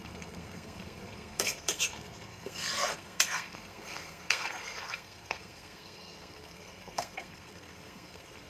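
Metal spoon scraping and stirring in a metal kadai of sizzling taro curry. There is a run of scrapes against the pan in the middle and a single clink later, over a steady sizzle.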